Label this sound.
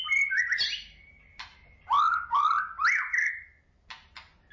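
shama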